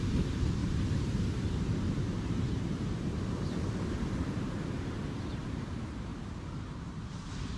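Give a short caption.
Wind blowing across the microphone over surf breaking on the beach: a steady rushing noise with heavy low rumble from the wind.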